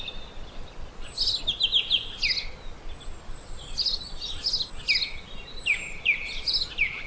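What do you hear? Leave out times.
Small birds chirping in quick, repeated phrases and short trills over a steady low hiss.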